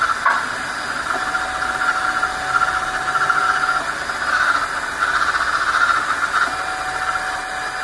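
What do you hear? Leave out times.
Ultimaker 3D printer at work printing in wood PLA.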